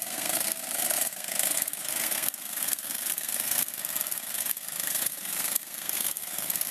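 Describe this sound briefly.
Riding lawn mower engines running hard as the mowers push through deep mud, the engine sound rising and falling unevenly.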